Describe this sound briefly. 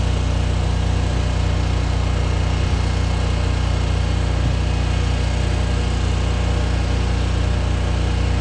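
Riding lawn mower engine running.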